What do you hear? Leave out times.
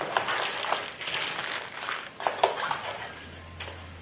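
Cardboard packaging being handled: a box flap opened and a printed outer sleeve slid off an inner white cardboard box. Irregular scraping and rustling, broken by several sharp knocks of cardboard.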